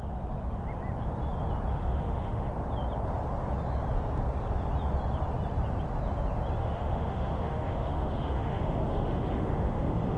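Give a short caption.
Many short, high bird calls, scattered densely throughout, over a steady rushing background noise on an open river gravel bed.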